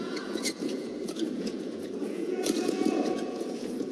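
Badminton rally: rackets strike the shuttlecock several times at uneven intervals with sharp cracks, over the steady noise of an arena crowd.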